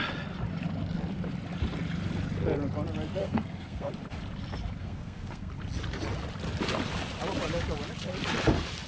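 Twin 115 hp outboard motors idling steadily, a low hum under wind noise on the microphone, with a sharp knock near the end.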